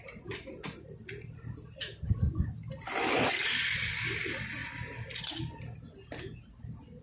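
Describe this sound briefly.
Small toy cars rolling down a board ramp and onto concrete.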